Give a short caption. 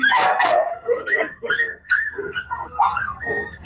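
A griffon puppy yelping and whimpering in rapid, high-pitched cries while held in a cloth sling for a vaccine injection.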